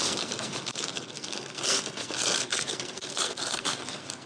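Brown kraft paper and a clear plastic bag crinkling and rustling as they are pulled open by hand, in uneven louder bursts of crackle.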